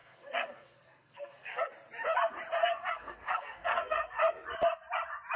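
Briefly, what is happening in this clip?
Dogs barking and yipping in quick repeated calls, in two long runs with a sparser gap between, heard thin with the low end missing, as played back from a video over a call.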